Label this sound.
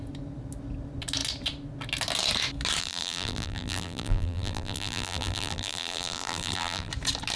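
plastic bag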